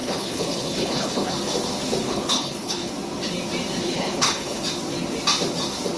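Stir-frying in a wok over a commercial gas wok burner: a steady rushing noise from the burner and extractor hood, with a metal ladle striking the wok in four sharp clanks.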